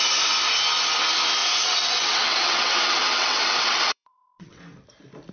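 Table saw running steadily as its blade cuts through a wooden board. The saw sound cuts off suddenly about four seconds in, followed by a brief steady beep.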